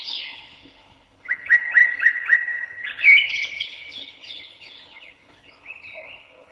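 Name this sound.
pressure sprayer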